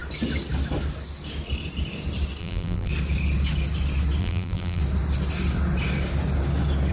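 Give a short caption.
Swiftlets chirping: many short, high twitters scattered throughout, over a steady low hum.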